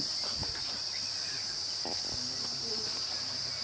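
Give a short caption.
Crickets chirping in a steady, high-pitched chorus.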